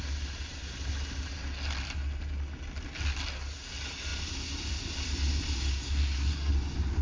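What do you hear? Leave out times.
Wind buffeting the camera's microphone in a heavy, fluttering rumble, over the hiss and scrape of a snowboard sliding across ice.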